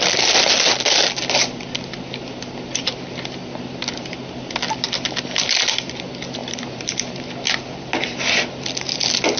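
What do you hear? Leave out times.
Toy packaging being opened and handled: a cardboard box and pulp tray rustled and knocked, and a thin plastic bag crinkled as it is pulled off the toy, in irregular bursts.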